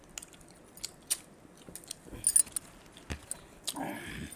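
People chewing and crunching crisp fried snacks, with scattered small clicks. The loudest part is a crisp crunch about two seconds in, and a short murmur follows about three and a half seconds in.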